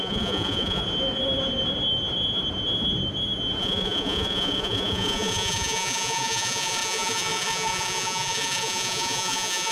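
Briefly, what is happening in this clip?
Machinery running in a factory hall: a low rumble with a thin high tone.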